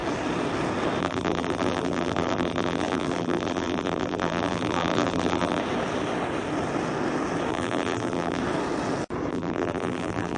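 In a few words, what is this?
blow torch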